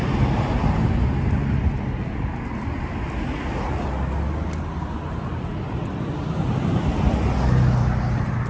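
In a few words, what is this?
traffic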